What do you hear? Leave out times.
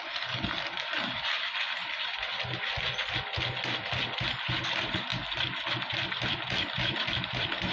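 Cake batter beaten by hand with a hand-held beater in a plastic bowl, rapid even strokes that scrape and knock against the bowl as egg is creamed into the butter-and-sugar mixture.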